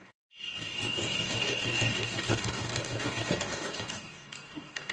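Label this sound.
sewing machine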